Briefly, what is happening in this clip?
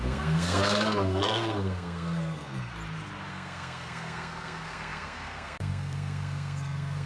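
2012 Dodge Charger's 3.6-litre V6 idling steadily through straight-piped dual exhaust, with the resonator and both mufflers deleted and the catalytic converters kept.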